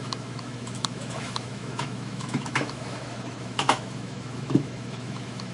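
Scattered clicks of a computer keyboard and mouse as a web address is pasted into a browser and entered. A few louder clicks come about two and a half, three and a half and four and a half seconds in, over a low steady hum.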